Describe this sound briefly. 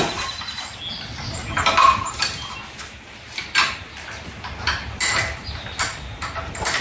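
Steel lifting chain clinking against the engine's metal as it is wrapped around the engine and hooked up.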